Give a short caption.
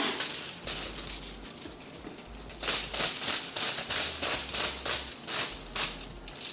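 Hair-colouring brush stroking lightener paste onto strands laid over aluminium foil: rapid, repeated brushing strokes with crinkling of the foil.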